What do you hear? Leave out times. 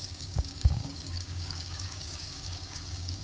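Dahi bara fritters deep-frying in hot oil in an aluminium kadai.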